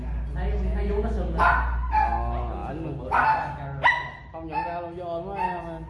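A dog barking in a few short, sharp yips; the loudest comes about three and a half seconds in.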